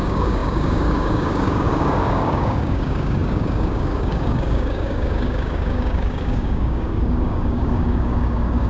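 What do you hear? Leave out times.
Road traffic.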